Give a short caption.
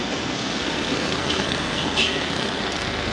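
Road traffic.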